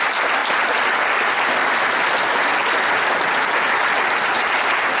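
Audience applauding steadily, welcoming a speaker who has just been introduced.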